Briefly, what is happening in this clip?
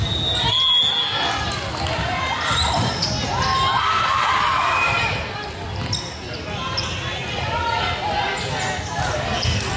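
Indoor volleyball match in a gym.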